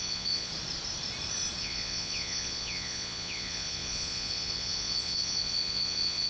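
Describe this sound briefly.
Forest insect chorus.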